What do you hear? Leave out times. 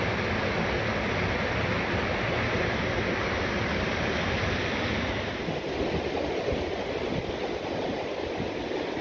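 Fast-flowing river rushing over rocks and rapids below a low waterfall: a steady rush of water.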